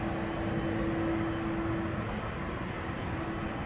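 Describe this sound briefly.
Airbus A380-861's four Engine Alliance GP7200 turbofans at takeoff thrust as the jet lifts off and climbs away: a steady, even jet noise.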